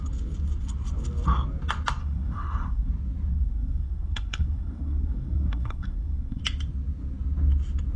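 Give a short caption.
Close-miked makeup application: scattered clicks and taps of cosmetic cases and tools, with brush and sponge rubbing on skin, over a steady low hum.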